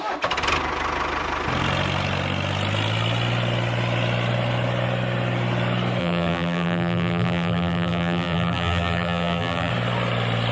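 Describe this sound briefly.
Tractor engine sound running steadily at a low, even pitch.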